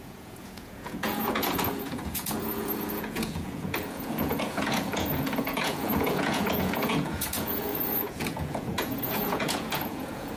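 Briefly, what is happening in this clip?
Home all-in-one printer running.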